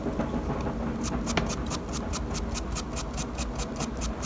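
Flat paintbrush scrubbing across plastic model roof tiles, dry-brushing weathering paint on in quick scratchy strokes, about six a second, starting about a second in.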